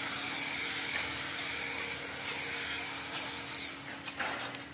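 Workshop machine running steadily: a constant motor hum and whine over a hiss, with a few sharp clicks about four seconds in.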